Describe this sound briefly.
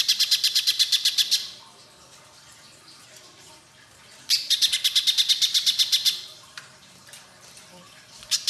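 Little spiderhunter singing.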